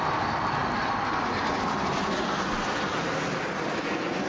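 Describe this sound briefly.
Military jets flying low overhead in formation: a loud, steady jet roar.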